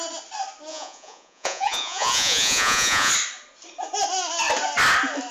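Eight-month-old baby laughing hard in repeated bursts, with a long loud burst of laughter about two seconds in and a quick run of belly-laugh pulses near the end.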